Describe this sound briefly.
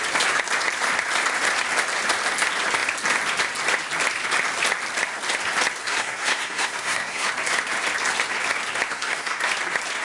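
Audience applauding.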